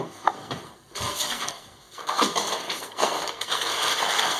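Plastic wrapping and shopping bags rustling and crinkling as an item is pulled out and unwrapped, with a few sharp knocks about the start.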